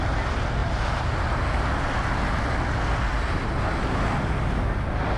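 A boat under way: its engine running steadily under a continuous rush of water and wind noise.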